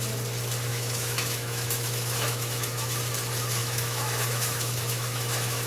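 Electric fan running fast: a steady hiss with a low, even hum underneath.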